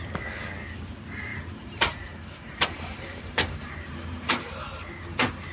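Old horizontal single-cylinder desi diesel engine with a large flywheel, giving a sharp metallic click about once a second over a low steady rumble.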